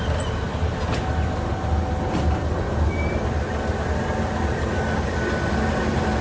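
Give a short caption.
A Pakistan Railways GEU-20 (GE U20C) diesel-electric locomotive rolls slowly past close by as it comes into the platform. Its diesel engine gives a steady low rumble that grows louder as it comes alongside.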